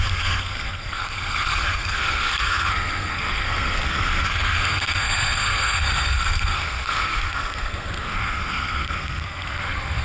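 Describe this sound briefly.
Skiing fast on packed snow: wind buffets the head-mounted camera's microphone as a low rumble, while the hiss of the ski edges carving the snow swells and fades with the turns, with an occasional sharp click.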